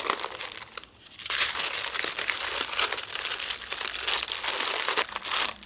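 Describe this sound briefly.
Wax paper crinkling and rustling as it is folded and pressed tightly around a sandwich, in long stretches broken by short pauses.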